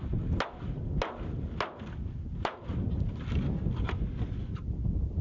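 Hammer striking a clear Tuftex corrugated polycarbonate greenhouse panel hard, five sharp blows about two-thirds of a second apart, a test of how it stands up to hail; the panel does not break.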